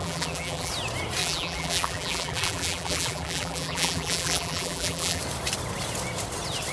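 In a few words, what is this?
animal chirps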